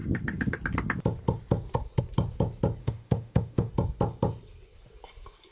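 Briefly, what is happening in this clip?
Roasted peanuts rattle and patter as they are poured from a bamboo tray into a wooden mortar.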